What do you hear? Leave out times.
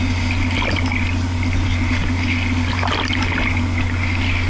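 Muffled underwater sound of sea surge, washing around a diver, over a steady low hum.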